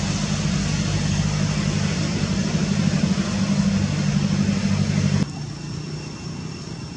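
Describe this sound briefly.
A steady low engine drone from a motor vehicle or aircraft.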